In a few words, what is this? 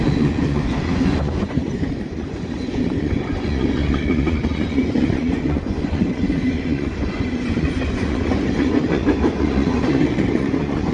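freight train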